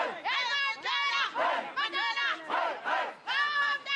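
A crowd of mourners chanting and singing together, loud voices in unison in a rhythmic chant of about two shouted phrases a second.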